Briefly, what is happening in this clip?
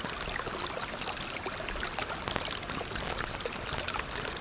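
Steady rushing water, like a stream or pouring water, with an even, unbroken hiss.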